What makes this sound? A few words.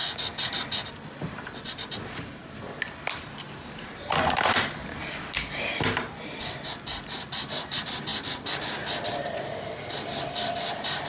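marker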